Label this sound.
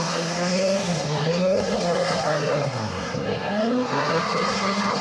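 rally car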